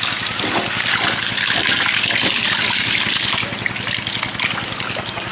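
Water gushing from a pump's outlet pipe into a concrete tank, loudest for a couple of seconds in the middle. Under it, the old Petter diesel engine driving the pump runs with a steady beat.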